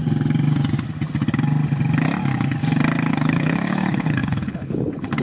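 Quad bike (ATV) engine running and revving, its pitch rising and falling under load as the quad is worked in a mud hole.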